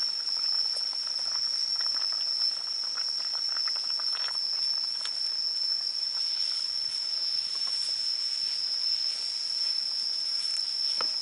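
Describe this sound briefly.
Curry simmering and hissing in a wok, under a steady high-pitched insect drone.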